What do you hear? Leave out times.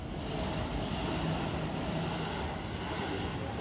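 Keihan 8000 series electric train passing over the level crossing.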